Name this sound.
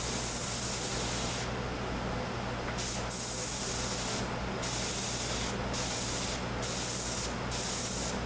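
airbrush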